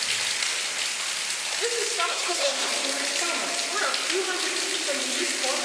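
Groundwater running and dripping down a rock face from a fault zone in a rock tunnel, a steady splashing hiss. A woman's voice joins it about two seconds in.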